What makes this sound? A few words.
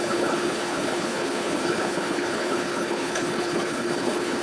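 bandsaw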